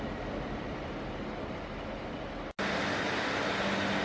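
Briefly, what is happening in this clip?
Diesel multiple units running through a station.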